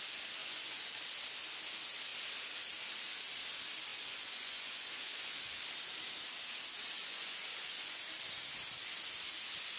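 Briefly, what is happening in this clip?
Airless spray gun spraying wall putty from a high-pressure hose: a steady, even hiss from the nozzle, unbroken throughout.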